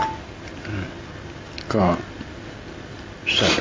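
A man's voice speaking in short, widely spaced phrases, with a brief faint beep just after the start.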